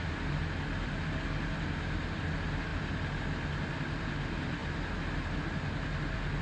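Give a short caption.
Fire truck engines running steadily at a structure fire, a low, even engine hum with a steady hiss over it.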